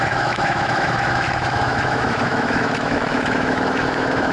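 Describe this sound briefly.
Motorcycle riding at freeway speed: the engine runs steadily under wind and road noise on a bike-mounted action camera.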